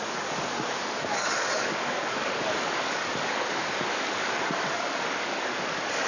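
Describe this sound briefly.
Steady rushing of a mountain waterfall.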